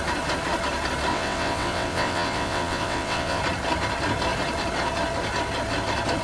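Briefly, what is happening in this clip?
A steady, low engine idle.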